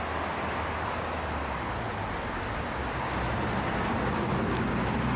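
Steady hissing outdoor background noise, with a low rumble growing louder from about halfway through: an approaching train, not yet in view.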